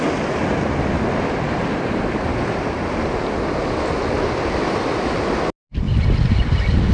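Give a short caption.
Ocean surf washing against jetty rocks, a steady rushing hiss, with wind rumbling on the microphone.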